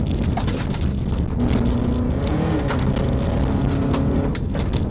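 Rally car engine running hard on a gravel stage, heard from inside the cabin, with loose gravel crackling and pinging against the car's underside.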